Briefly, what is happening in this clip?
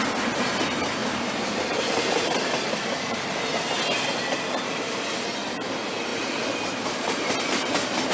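Intermodal freight train's container well cars rolling past: a steady rumble of steel wheels on the rails with rhythmic clickety-clack over the rail joints.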